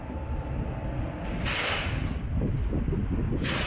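Low, steady rumble of a Volkswagen Golf Mk6's engine as the car creeps slowly into the bay. Three short hisses come about a second and a half to two seconds apart.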